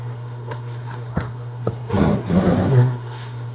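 Handling noise from plastic graded-card slabs on a wooden table: a few sharp clicks, then a louder rubbing scrape lasting about a second, one and a half seconds in, over a steady low hum.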